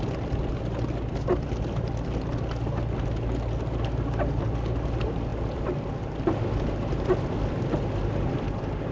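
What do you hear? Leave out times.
Heavy rain falling, with many small drops ticking on a surface, over a steady low hum.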